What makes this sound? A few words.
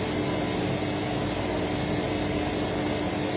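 washing machine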